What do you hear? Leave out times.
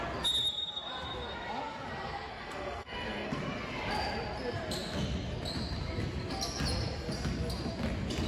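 A ball bouncing repeatedly on a gym floor during a school game, with players' and spectators' voices echoing in a large hall.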